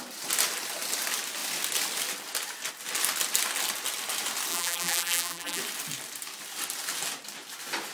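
Stiff clear plastic packaging on a toy box crinkling and crackling steadily as it is pulled and ripped off by hand.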